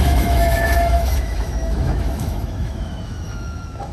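Siemens S70 streetcar passing close by on its rails: a low rumble with thin steady whining tones over it, fading as the car pulls away.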